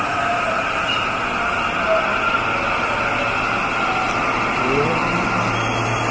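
Steady hum and rumble of an underground metro station with a Midosuji Line train standing at the platform. A low hum grows about four to five seconds in, with a short rising whine about five seconds in.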